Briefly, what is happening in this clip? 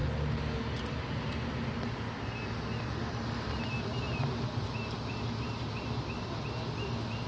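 Delivery truck's engine idling with a steady low rumble.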